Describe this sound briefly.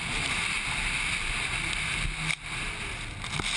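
Racing jet ski engine running hard, its pitch rising and falling with the throttle, over a rush of water and spray, with a few sharp knocks as the hull hits the chop. Heard from a helmet-mounted camera.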